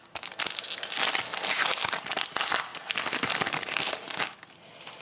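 A foil trading-card pack wrapper crinkling as it is torn open and handled: a dense run of crackles lasting about four seconds, dying away near the end.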